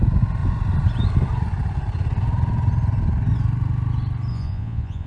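Yamaha XT250's single-cylinder four-stroke engine running at low revs during a slow, clutch-controlled slalom through cones, with small throttle changes in the first couple of seconds, then steadier and a little fainter as the bike moves away.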